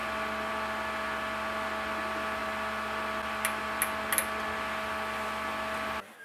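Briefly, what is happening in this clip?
Steady electric machine hum made of several steady tones.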